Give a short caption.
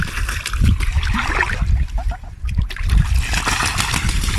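Choppy water splashing and sloshing close to the microphone in two bursts.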